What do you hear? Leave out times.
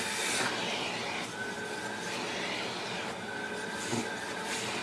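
Vacuum cleaner running, its hose nozzle drawn over a cat's fur, the suction noise swelling and easing as the nozzle moves.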